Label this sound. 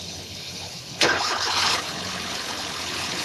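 car engine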